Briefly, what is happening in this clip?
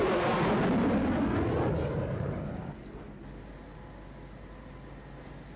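An F-16 Fighting Falcon's jet engine as the fighter flies past.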